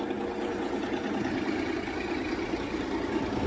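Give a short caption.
Caterpillar DP40K forklift's diesel engine idling steadily, with no revving.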